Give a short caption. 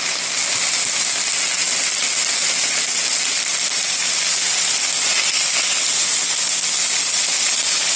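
Bread slathered with mayo and slices of smoked turkey sizzling on a hot griddle set to 325, a steady frying hiss with small crackles.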